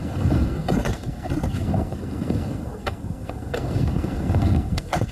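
Skateboard wheels rolling with a low rumble, broken by several sharp clacks of the board striking the ramp.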